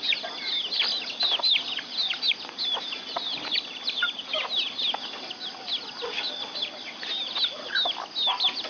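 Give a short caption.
Young chicks peeping over and over, a constant stream of short, high calls that each slide downward in pitch, with a thin steady high tone underneath for most of the time.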